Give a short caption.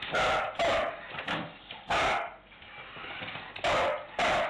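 Welsh Springer Spaniel barking over and over in quick runs of short, loud barks, broken by a few brief pauses.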